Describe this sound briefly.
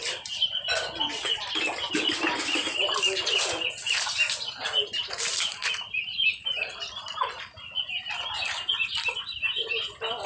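Yard ambience: chickens clucking over a steady high-pitched chirring, with scattered short splashes and knocks from a bicycle being washed by hand with a dipper of water.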